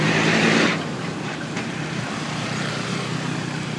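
A motor vehicle's engine, loud for about the first second and stopping abruptly, followed by a steady, quieter background noise.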